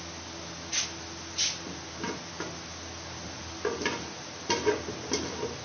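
Kitchen sounds at a covered frying pan on a gas stove: a scattering of short, sharp clicks and taps over a steady low hum.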